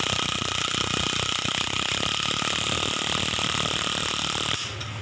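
Impact wrench hammering steadily on the top nut of a coil-spring strut, driving the strut mount onto the shock absorber's piston rod during reassembly. It runs as one continuous rapid rattle and cuts off about four and a half seconds in.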